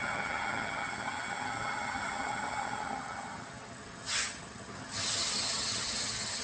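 A man's breathing during a stretch: a long breath of air that fades away, a short sharp breath about four seconds in, then another long breath from about four and a half seconds in.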